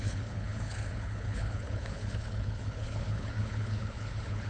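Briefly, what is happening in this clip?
Sailing yacht's inboard engine running steadily as it motors along under power, a low drone.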